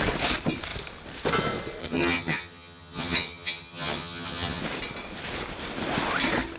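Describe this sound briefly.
Small wire grill rack and hacksaw clinking and knocking as camping gear is handled and packed into a fabric backpack, with rustling of the bag between irregular metal clinks.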